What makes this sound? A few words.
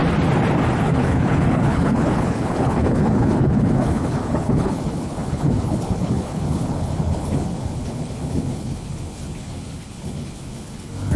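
thunderstorm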